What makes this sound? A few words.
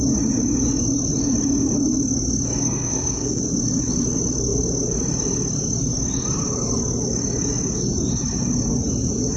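cricket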